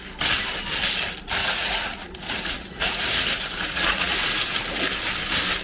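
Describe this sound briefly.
A thin clear plastic bag crinkling and rustling in irregular bursts with short pauses as it is handled and pulled open to free a plastic bottle.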